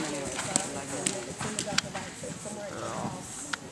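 Indistinct voices talking in the background, with a few sharp, irregular knocks from a cantering horse's hooves.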